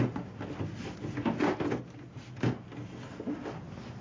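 Side panel of a PC case being slid and pressed into place on the chassis, with a few sharp clicks and knocks as it seats. The loudest knock comes about one and a half seconds in.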